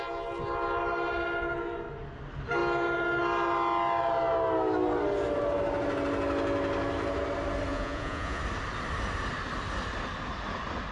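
NJ Transit ALP-45DP locomotive's chime horn sounding a long chord, a brief break, then a second long blast whose pitch drops as the locomotive passes, ending about seven and a half seconds in. After it the bilevel passenger cars go by with a steady rumble and wheel noise on the rails.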